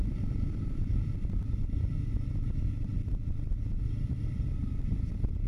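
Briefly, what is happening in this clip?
Adventure motorcycle riding on a dirt trail: a steady, loud low rumble of the engine running and wind buffeting the microphone.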